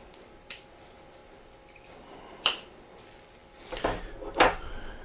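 Cold Steel folding knives being handled: two sharp single clicks, then a cluster of knocks and clicks near the end as one knife is set down on the table and another reached for.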